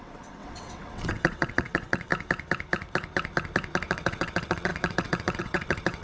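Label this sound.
vacuum engine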